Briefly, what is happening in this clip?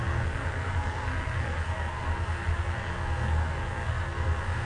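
A steady low hum with a faint thin whine above it, unchanging throughout.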